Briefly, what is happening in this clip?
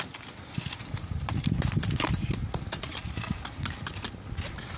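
Hot coals and ash being raked and spread with a wooden stick across the cast-iron lid of a Dutch oven: irregular scraping, knocking and clicking of embers against the iron, with campfire crackle.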